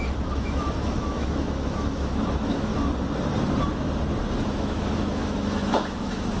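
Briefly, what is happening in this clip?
Mercedes-Benz OF-1721L city bus on the move, heard from inside.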